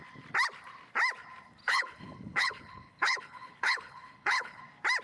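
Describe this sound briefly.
Belgian Malinois barking on cue at a ball toy.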